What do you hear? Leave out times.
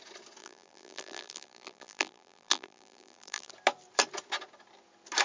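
Workshop handling noises as a wooden board is worked on a wooden workbench: a sharp knock as the board goes down.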